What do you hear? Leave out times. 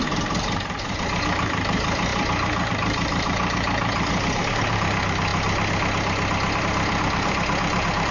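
Ferguson TEF-20 tractor's four-cylinder diesel engine running just after starting on a freshly bled fuel system.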